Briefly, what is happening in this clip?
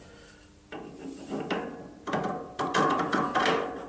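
Metal lathe running with a steady motor and gear-train whine, the chuck spinning, while a bar is turned down to diameter.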